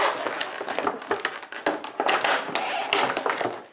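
Clear plastic bag crinkling and crackling as it is handled right at the microphone, a dense run of crackles that dies away near the end.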